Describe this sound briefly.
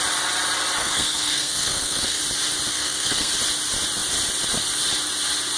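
Wet abrasive slurry blasting: a loud, steady hiss from the blast stream over a running engine's hum.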